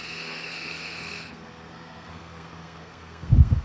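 A vape tank being drawn on, a Smok TFV12 Prince: a steady airy hiss with a faint whistle from the air drawn through the firing coil, stopping about one and a half seconds in. Near the end comes a short low gust of breath on the microphone as the vapor is blown out.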